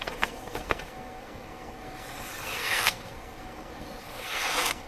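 Two short rasping noises off to one side, the first about two seconds in and the second near the end, each building up and then stopping abruptly, over a faint steady hum.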